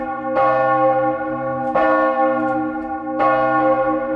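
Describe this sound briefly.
Large church bell swinging in full peal at a high swing angle.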